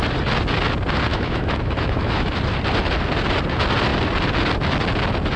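A sledge's runners scraping over a packed-snow run at speed, mixed with steady wind rushing over the camera microphone, with many small knocks from bumps in the track.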